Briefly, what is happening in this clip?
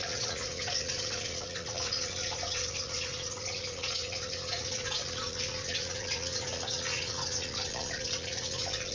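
Water churning and splashing in a 1000-litre plastic fish-rearing tank, over a steady electric pump hum.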